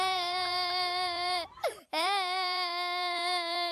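A child crying in long, drawn-out wails: two held cries of steady pitch, with a short catch of breath between them about two seconds in.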